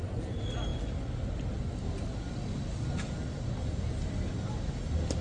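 City street background: a steady low rumble of road traffic, with a few faint clicks.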